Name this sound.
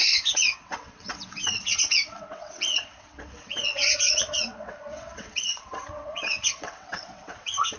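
dove chick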